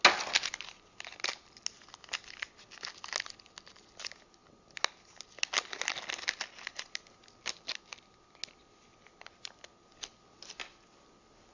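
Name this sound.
plastic packaging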